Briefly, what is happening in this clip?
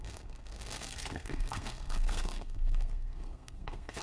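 Hands unpacking a cardboard phone box and its plastic packaging: irregular rustling, scraping and crinkling of cardboard and plastic.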